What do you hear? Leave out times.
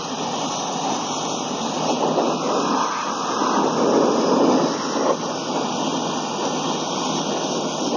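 Pressure washer jet spraying water onto a wheel rim and tire, a loud steady hiss that swells and eases as the wand moves.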